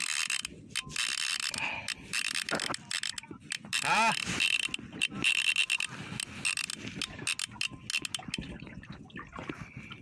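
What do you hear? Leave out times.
Shimano Torium 16HG conventional fishing reel cranked by hand, its gears whirring with rapid ratchet-like clicking as line is wound in against a hooked fish.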